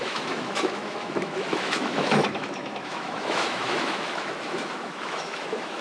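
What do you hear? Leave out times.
Wind and water rushing around a Pearson 35 sailboat at sea.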